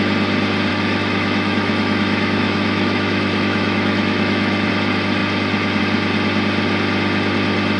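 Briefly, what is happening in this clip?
Wood lathe running steadily, its motor giving an even hum.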